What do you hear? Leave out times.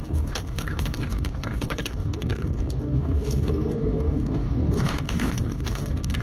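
Road noise heard inside a moving car on a rough, potholed road: a steady low rumble with frequent clicks and rattles from the cabin.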